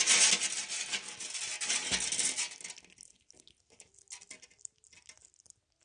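Loud rustling and scraping right at the microphone for about three seconds as a bearded dragon pushes against the camera. Light scattered clicks and taps follow.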